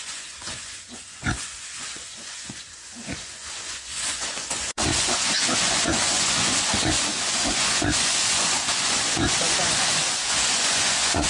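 Pig grunting in short, separate grunts, sparse at first and then about one a second. Behind them is a steady hiss that gets suddenly louder about five seconds in.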